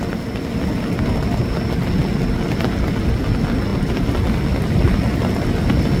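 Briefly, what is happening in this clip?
Steady noise of surf breaking on a sandy beach, heard across several cuts.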